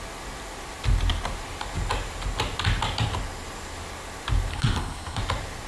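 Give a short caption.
Typing on a computer keyboard: three runs of keystrokes separated by short pauses, the last run the densest and loudest.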